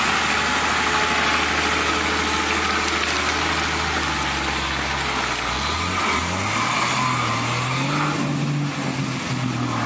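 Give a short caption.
Off-road 4x4's engine pulling hard through deep mud.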